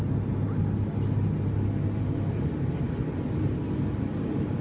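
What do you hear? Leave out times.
Cabin noise of a Bombardier Q400 turboprop: the steady low drone of its engines and propellers, heard from a seat beside the wing.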